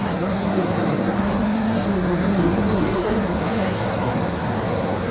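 Crickets chirping in a steady pulsing rhythm over a continuous low hum.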